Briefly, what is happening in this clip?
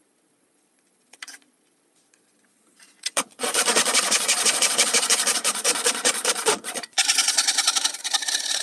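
Hand tools working oak.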